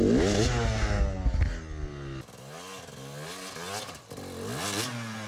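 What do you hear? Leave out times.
Yamaha YZ250 two-stroke dirt bike engine revving up and down over and over, heard close from the bike itself.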